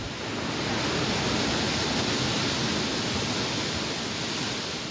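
Wind gust rustling through tall grass, a soft hiss of blades brushing together that swells about a second in and eases off near the end.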